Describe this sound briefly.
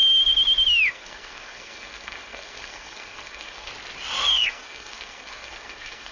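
A person whistling shrill high notes.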